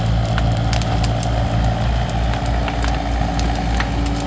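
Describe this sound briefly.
A diesel excavator engine running steadily close by.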